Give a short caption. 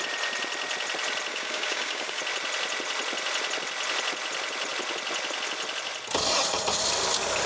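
Honda four-cylinder engine idling with a rapid top-end ticking, the sign of valve lash out of adjustment.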